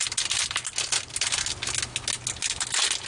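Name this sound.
foil wrapper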